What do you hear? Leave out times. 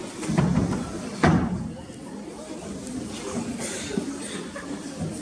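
Indistinct murmur of voices.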